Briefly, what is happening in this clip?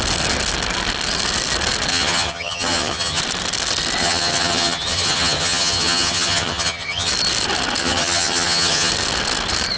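On-board sound of a radio-controlled touring car racing on a carpet track: a steady mechanical running noise with a faint motor whine rising and falling as the throttle changes, and frequent short dips when it lifts off.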